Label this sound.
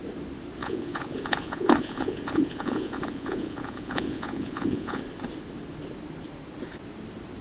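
footsteps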